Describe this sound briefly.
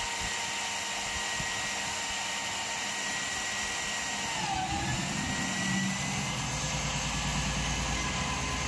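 Magnetic base drill running under load as its annular cutter bores through steel plate: a steady high whine over grinding.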